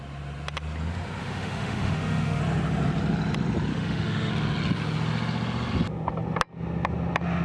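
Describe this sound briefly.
1957 Chevrolet Bel Air's 283 cubic-inch V8 running through its dual exhaust as the car pulls away and drives past, over several spliced shots. The engine note rises and falls with the throttle, and drops out briefly at the cuts.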